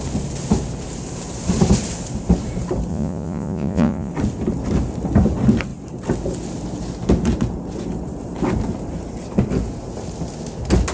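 Irregular knocks, bumps and rattles of a prop tiki hut's roof and poles being handled and fitted together as the roof is set onto its support poles.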